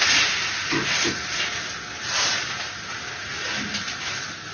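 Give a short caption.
Food frying in hot oil in a frying pan.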